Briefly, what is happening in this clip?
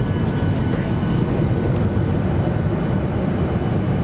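Steady cabin noise of a Boeing 737-800 airliner in flight on descent: the engines and the rush of air over the fuselage make a constant rumble with a few faint steady hums.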